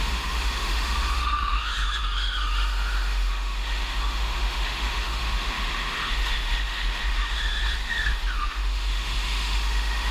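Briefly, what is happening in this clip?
Racing kart's engine running at speed, recorded onboard; its pitch rises and falls several times as the kart brakes and accelerates through the corners, over a steady low rumble.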